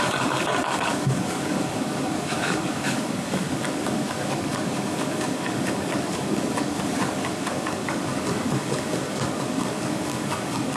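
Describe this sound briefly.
Felting needle stabbing over and over through wool roving into a foam felting pad.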